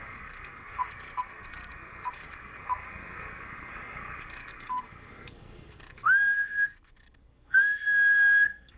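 Icom IC-7000 receiver hiss, with short key beeps as a frequency is entered. Then comes a person's whistle into the microphone, one that rises and then holds, followed by a second steady whistle about a second long. On upper sideband the whistle is what drives the transmitter to its full 100 watts output. Between the whistles the receiver hiss drops out while the radio transmits.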